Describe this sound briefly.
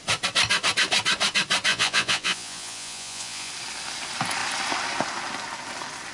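Lemon rind being grated on a fine grater for lemon zest.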